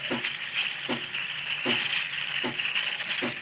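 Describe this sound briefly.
Steam wand of an Ascaso Dream Up thermoblock espresso machine hissing into a pitcher of milk as it is frothed.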